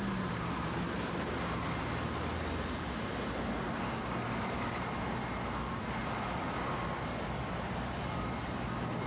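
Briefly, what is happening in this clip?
City street traffic: a steady wash of passing cars.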